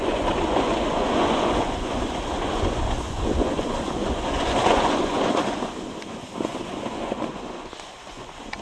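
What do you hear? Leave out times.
Snowboard sliding and scraping over snow: a rushing hiss that swells and fades.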